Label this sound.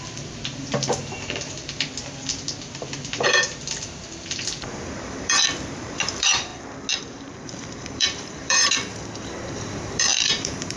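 sizzling food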